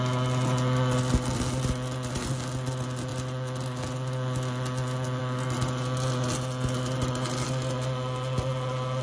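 Welding arc from an automatic seam welder burning steadily inside a steel pipe: a continuous crackling hiss over a steady electrical hum.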